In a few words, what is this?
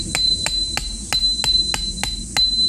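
tent peg hammering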